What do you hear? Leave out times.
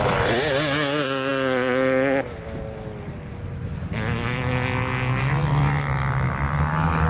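Several motorcycle engines racing on ice, revving up and down through the turns, their pitch rising and falling as the bikes pass close by and pull away.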